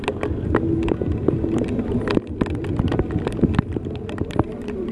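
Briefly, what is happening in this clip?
Stadium crowd of baseball fans chattering and cheering, a continuous murmur of many voices, with many scattered sharp taps throughout.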